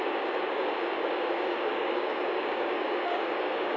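Steady FM hiss from a Yaesu FT-897D receiver with its squelch open, between the ISS's downlink transmissions. No signal is coming down from the station while the school's next question goes up on the uplink.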